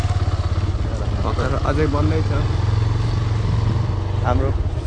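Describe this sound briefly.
Motorcycle engine running at low speed as the bike rolls slowly along, a steady low pulsing thrum. A voice is briefly heard a few times over it.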